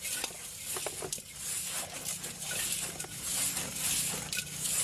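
A hand mixing damp wheat bran bait in a metal basin: gritty rustling and scraping that comes in irregular swishes as the fingers rake through the mix, with small clicks against the metal.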